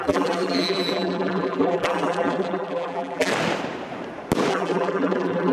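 Roman candle firing: four sharp shots at intervals of one to two seconds, with a continuous crackling hiss between them. A short falling whistle follows the first shot.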